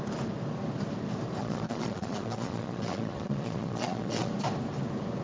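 Metal spoon scraping and stirring blended pomegranate pulp in a fine mesh strainer to press out the juice, with a few light scrapes and clicks. A steady low hum runs underneath.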